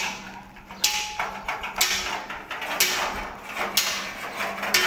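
Hammer blows on metal, about one strike a second, each with a short ringing tail. A steady low hum runs underneath.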